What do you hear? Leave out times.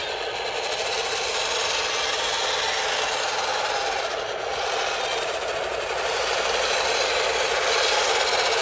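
1:16 RC model tank (Heng Long M26 Pershing base) driving.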